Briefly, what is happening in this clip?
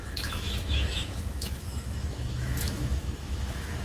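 Close-up chewing of soft rice eaten by hand, with wet squishes as fingers mix rice on a metal plate and a few short sharp clicks spread through, over a low steady hum.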